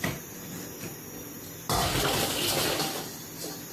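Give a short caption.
Kitchen tongs clicking and fried breadfruit chips clattering as they are picked up and laid onto a wooden serving board, in about five short bursts of clicks and scrapes.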